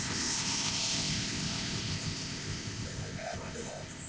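Steady engine hum and road noise of a car moving slowly in traffic, heard from inside the cabin, with a brighter hiss over the first couple of seconds.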